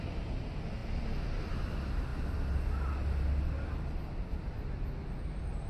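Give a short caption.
City street traffic: a steady low rumble of passing vehicles.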